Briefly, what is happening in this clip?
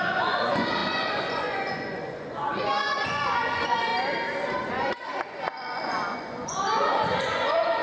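Basketball game in a gymnasium: the ball bouncing on the hardwood floor and players' sneakers on the court, with voices calling and shouting throughout, echoing in the large hall.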